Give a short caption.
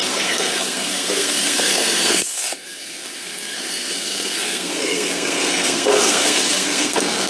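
Truck-building workshop tool noise: a steady hiss of power tools and metalwork, with a few sharp knocks.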